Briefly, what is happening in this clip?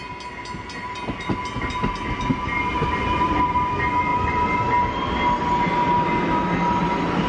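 Electric commuter train passing close by. A high electric whine, typical of its traction motors, rises in pitch as the train gathers speed.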